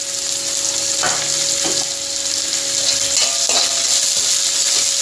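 Chopped onions, ginger and dried red chillies sizzling in hot oil in a steel kadai as they sauté for the tempering. A perforated steel ladle stirs, scraping and knocking against the pan several times.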